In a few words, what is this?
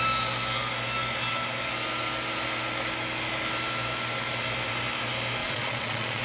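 table saw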